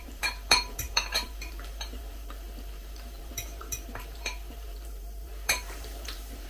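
Knife and fork clinking and scraping against a glass baking dish while baked beef is cut, in scattered sharp clicks, the loudest about half a second in and again about five and a half seconds in.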